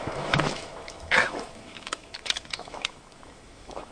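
The echo of a pistol shot dies away at the start. Then come a few faint clicks and scuffs as the pistol is handled between shots.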